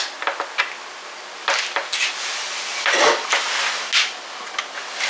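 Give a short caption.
Scattered light metallic clicks, clinks and knocks of brass .308 Winchester cartridges and bullets being handled and worked through a single-stage reloading press during bullet seating, irregular and with no steady rhythm.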